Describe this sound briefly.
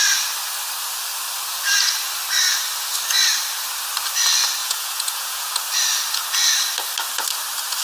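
Great tit pecking at a seed on the feeder's wooden perch.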